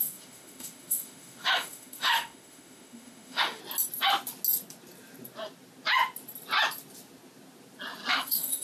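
Dog barking in short, sharp play barks, about ten of them, often two in quick succession, while a large dog and a puppy play-fight.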